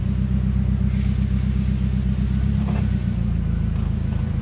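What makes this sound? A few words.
forklift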